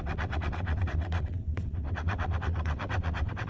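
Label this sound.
scratch-off ticket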